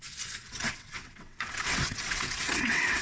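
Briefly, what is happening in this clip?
Cucumber plant leaves and vines rustling and crinkling as a hand pushes in among them.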